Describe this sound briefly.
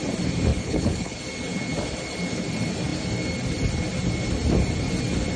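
Jet engines of a flydubai Boeing 737 running as it moves through deep floodwater in heavy rain: a steady high whine over a continuous loud roar of noise.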